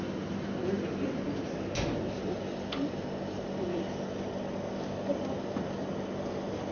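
Steady mechanical hum of air conditioning and refrigeration equipment, with a sharp click about one and a half seconds in and a fainter one a second later.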